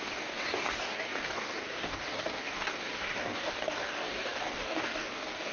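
Shallow mountain stream trickling over stones: a faint, steady babble of running water with a few small ticks.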